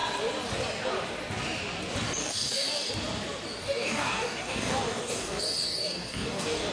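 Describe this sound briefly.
A basketball bouncing on a hardwood gym floor, with repeated impacts, amid players' and spectators' voices in a large gymnasium.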